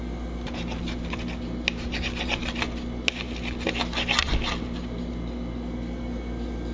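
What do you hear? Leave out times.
A knife sawing and scraping through a cooked steak in a metal pan, in short rasping strokes, over a steady low hum.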